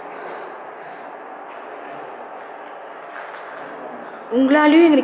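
Crickets chirring in one steady, unbroken high-pitched trill. A person's voice starts loudly near the end.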